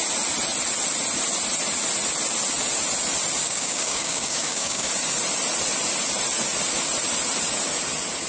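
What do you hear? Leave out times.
Small mountain waterfall splashing down rock ledges into a pool, a steady rush of water running with a weak winter flow.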